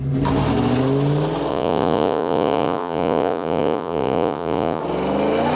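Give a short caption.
Ford Mustang convertible doing a burnout into a donut.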